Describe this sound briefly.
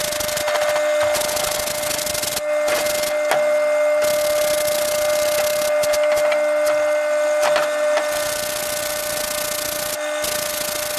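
A stiff brush scrubbing a greasy steel stump jumper in a parts washer, in scraping strokes with short pauses. A steady hum runs under it, from the washer's pump.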